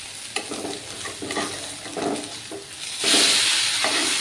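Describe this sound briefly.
Potato pancakes sizzling in oil in a nonstick wok, with a spatula scraping and tapping against the pan over and over as they are flipped and pressed.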